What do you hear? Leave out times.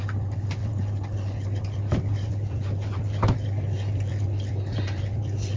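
Hands rubbing and squishing a butter-and-spice mix into the skin of a raw whole chicken: soft wet squelches and scattered small clicks.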